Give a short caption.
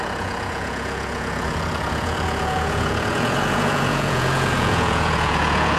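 Cummins 4BT four-cylinder turbo diesel in a Ford F-150 pickup running as the truck drives along a dirt trail. The engine note rises and grows louder as it comes closer.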